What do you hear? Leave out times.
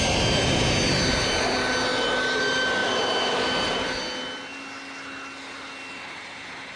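Electric air blower drying a wet car, running steadily: rushing air with a constant high whine.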